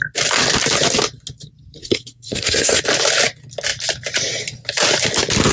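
Clear plastic packaging sleeve around a pack of planner inserts crinkling and tearing as it is worked open by hand, in several bursts with short pauses between.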